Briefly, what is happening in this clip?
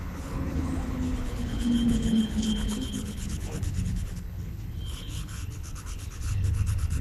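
Crayon shading on paper: quick back-and-forth rubbing strokes, a continuous scratchy sound that swells and fades with the hand's movement.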